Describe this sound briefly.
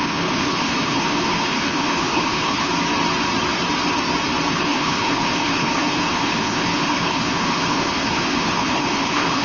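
Sawmill band saw and its drive machinery running steadily.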